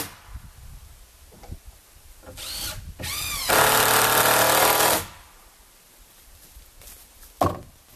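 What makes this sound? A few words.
power drill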